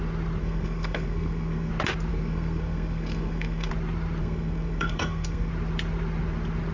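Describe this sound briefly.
A spoon clinking and tapping against a glass mug as onion sauce is measured and stirred.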